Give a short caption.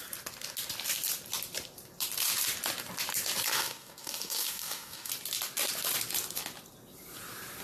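Foil wrapper of a Pokémon trading card booster pack crinkling as it is torn open by hand.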